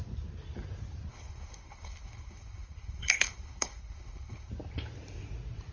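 Hands handling Play-Doh close to the microphone: a low rumble of handling noise with scattered soft clicks and taps, and two sharper clicks about three and three and a half seconds in.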